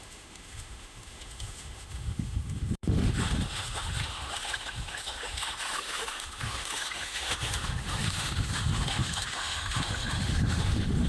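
Water splashing and trickling into a swimming pool from a turtle-statue fountain at the pool's edge, louder from about three seconds in, over low gusty rumbling.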